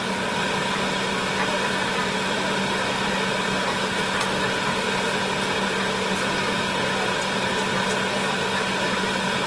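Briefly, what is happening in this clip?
A steady mechanical hum from kitchen equipment.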